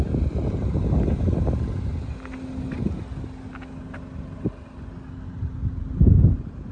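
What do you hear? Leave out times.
Wind buffeting the microphone in rough low rumbles over a steady low hum that drops out and returns.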